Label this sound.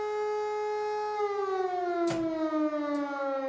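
siren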